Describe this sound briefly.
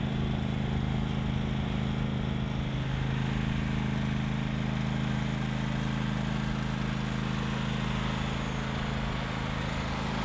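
Engine of a John Deere hydrostatic riding lawn tractor running steadily as the tractor is driven along.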